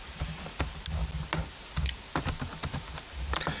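Computer keyboard keys clicking in an irregular run of separate keystrokes.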